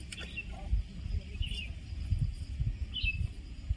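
A bird giving short high chirps, four in a few seconds, over a low, uneven rumble.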